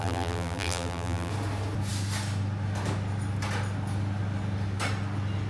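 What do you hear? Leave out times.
Commercial kitchen noise: a steady low hum of kitchen equipment.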